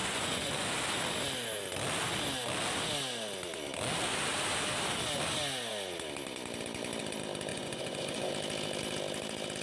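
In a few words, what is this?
chainsaw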